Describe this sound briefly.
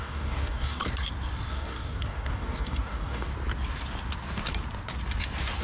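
Clicks and rattles of fishing gear being handled, a spinning reel and a landing net brought out to land a fish.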